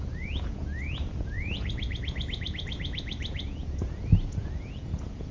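A songbird singing: three rising whistled notes, then a fast trill of about ten notes a second, then two more rising notes. A single short thump about four seconds in.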